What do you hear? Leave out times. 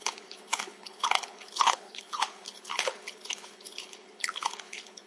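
Close-miked chewing of spicy stir-fried pork cartilage (odolppyeo).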